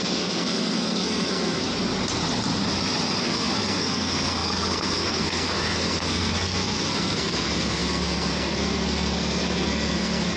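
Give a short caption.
Suzuki Mehran's small three-cylinder petrol engine running at low idle as the car creeps slowly.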